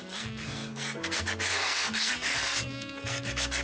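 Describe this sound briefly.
Sandpaper rubbed in quick back-and-forth strokes along the sole edge of a welted leather shoe, smoothing the freshly trimmed rubber half sole and leather sole.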